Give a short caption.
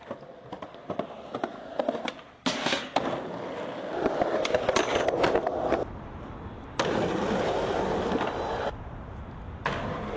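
Skateboards rolling on concrete and asphalt, broken by many sharp clacks from tail pops, board impacts and landings, over a string of separate clips.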